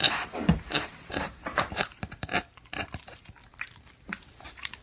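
A pig chewing close up: a quick, irregular run of crunches, several a second, fading somewhat toward the end.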